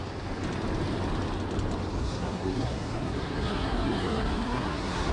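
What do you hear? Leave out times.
Small ocean waves breaking and washing up a sandy beach, heard as a steady surf wash, with wind buffeting the microphone.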